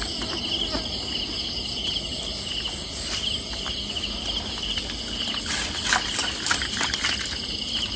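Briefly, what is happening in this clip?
Night insects chirping in a steady, fast-pulsing chorus.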